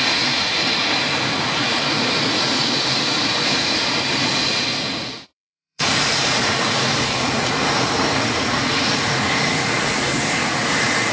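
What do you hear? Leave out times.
Jet airliner engines at takeoff power.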